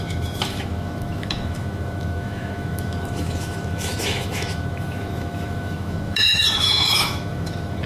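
Metal spoon scraping and clinking against a soup bowl as soup is scooped up, in a few short bursts, the loudest a scrape of about a second some six seconds in.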